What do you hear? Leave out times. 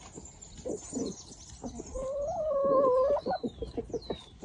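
Birds chirping faintly with high, falling notes.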